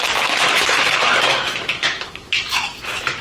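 A foil crisp packet crinkling as it is handled, a dense crackle for about two seconds, then quieter with a few scattered crackles and clicks.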